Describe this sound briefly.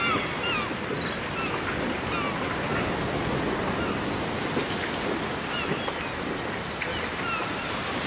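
Surf washing steadily.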